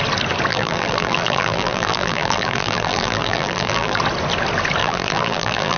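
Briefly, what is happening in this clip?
Running water flowing steadily: an even rush dotted with many small splashes and trickles.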